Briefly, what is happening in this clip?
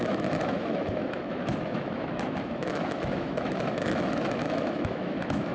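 Aerial fireworks display.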